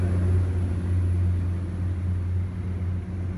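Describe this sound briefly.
Class 175 Coradia diesel multiple unit pulling away from the platform.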